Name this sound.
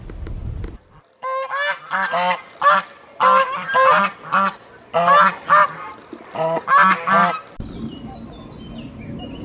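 goose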